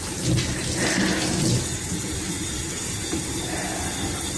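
Kitchen faucet running steadily into the sink while hands are rinsed, with a few faint knocks in the first couple of seconds.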